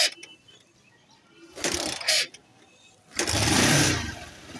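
Motorcycle engine being started: a few short bursts, then about three and a half seconds in the engine catches loudly and settles into running.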